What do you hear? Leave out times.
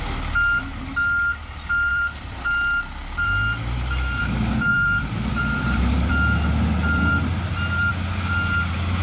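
Heavy diesel truck engine revving up and down repeatedly, with its backup alarm beeping steadily.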